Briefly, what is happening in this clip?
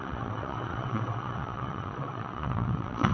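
Plastic wheels of a toy ride-on swing car rolling on a tile floor as it is pushed by hand: a low rolling rumble with a few clicks and knocks.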